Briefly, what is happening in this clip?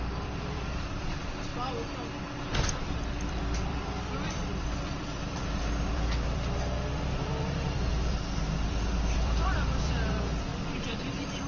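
Interior of an Irisbus Citelis Line city bus on the move.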